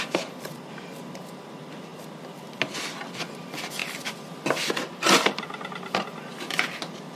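Hands pressing and rubbing a sticky sourdough dough in a plastic tub: soft rubbing and scraping, with scattered clicks and knocks from the plastic tub and dough scraper being handled, the loudest about five seconds in.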